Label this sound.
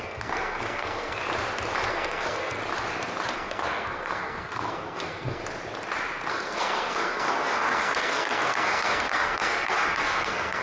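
applause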